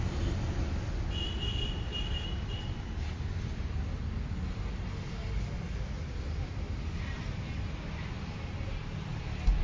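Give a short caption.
Steady low rumble of road traffic.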